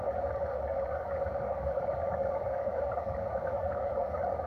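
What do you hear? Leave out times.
Steady rush and gurgle of stream current heard underwater through a submerged camera, even and unbroken.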